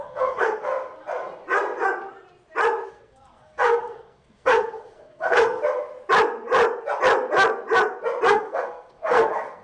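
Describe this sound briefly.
Several dogs barking and yipping in rapid, almost unbroken volleys as they play and chase, with only brief lulls.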